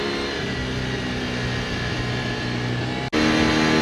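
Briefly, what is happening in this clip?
Small Mercury outboard motor running on a boat under way, its pitch steady with small steps.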